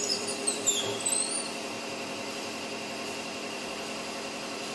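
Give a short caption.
Industrial woodworking machines running: a steady motor hum with several held tones.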